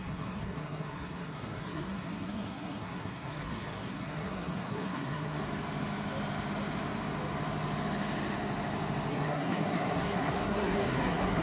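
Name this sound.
locomotive engine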